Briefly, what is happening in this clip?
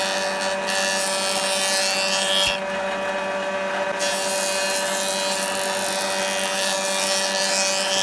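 Jointer running with a steady motor whine while rough pallet boards are fed across its cutterhead.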